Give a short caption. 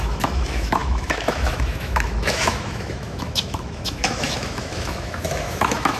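A one-wall handball rally: repeated sharp smacks at an uneven pace as the small rubber ball is struck by players' hands and rebounds off the concrete wall.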